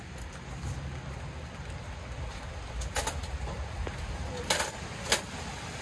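Metal stall parts clattering as they are handled, three sharp knocks from about halfway through, over a steady low rumble.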